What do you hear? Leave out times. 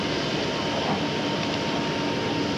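Steady, unbroken engine drone with a constant hum, from fire engine pumps running to feed the hose streams.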